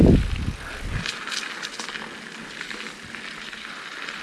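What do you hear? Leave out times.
Mountain bike rolling over a dirt trail: crunching tyre noise with small rattling clicks.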